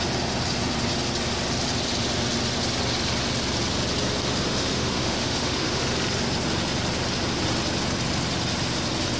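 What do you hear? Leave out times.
A large wood crusher running.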